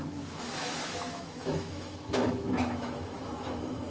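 Stannah hydraulic lift car: a short click as a floor button is pressed, then a little over two seconds in a single sharp mechanical clunk, the loudest sound, over a steady low hum as the lift gets under way upward.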